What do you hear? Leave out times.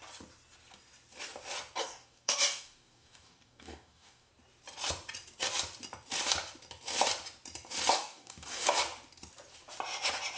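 Chef's knife on a cutting board.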